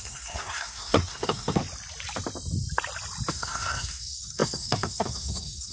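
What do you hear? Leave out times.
A canoe being paddled: irregular knocks and splashes of the paddle against the hull and the water.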